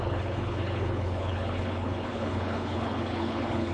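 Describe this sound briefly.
UTA FrontRunner commuter train pulling in behind an MPI MP36PH-3C diesel locomotive: a steady low engine drone under the rumble of the double-deck cars rolling past, with thin high wheel squeals.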